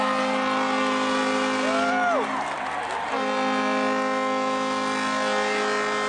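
Ice-hockey arena's final horn blowing two long, steady blasts with a short break between them, marking the end of the game.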